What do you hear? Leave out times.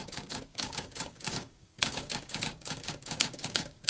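Typewriter keys typing in a quick run of sharp clicks.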